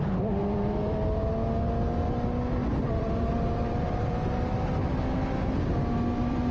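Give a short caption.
Motorcycle engine under way.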